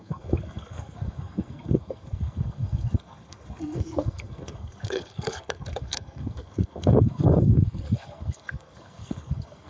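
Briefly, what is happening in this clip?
Sea water washing and slapping against the hull of a small open boat, with irregular low thumps.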